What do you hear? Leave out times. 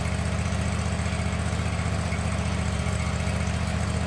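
Zero-turn riding mower's small gasoline engine running steadily, revived after sitting for a long time.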